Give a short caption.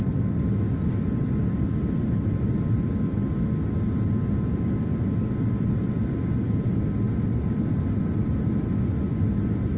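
Steady cabin noise inside a Boeing 787-9 airliner on its approach: a low, even rush of engine and airflow noise with a faint steady whine above it.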